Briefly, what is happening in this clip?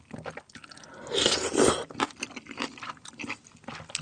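Close-miked eating sounds of pork-belly kimchi stew: wet chewing and slurping from a spoon, with spoon clinks on the bowl.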